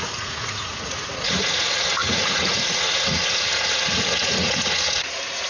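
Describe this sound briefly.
A chef's knife knocks a few times through leeks onto a wooden cutting board.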